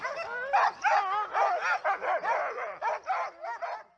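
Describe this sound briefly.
A team of harnessed sled dogs yelping and barking excitedly, many short high calls overlapping.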